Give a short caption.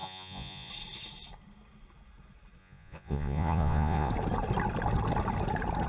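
Scuba diver breathing through a regulator: a short hissing inhale.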